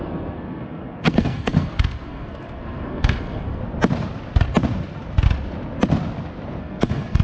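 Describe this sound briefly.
Professional fireworks display.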